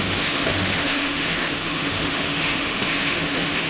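Potato curry sizzling steadily in a non-stick wok as it is fried down, with a wooden spoon stirring through it.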